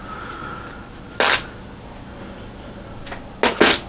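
Hammer blows on a metal leather hole punch, driving it through the leather into a wooden block: one sharp strike about one and a half seconds in, then two quick, louder strikes close together near the end.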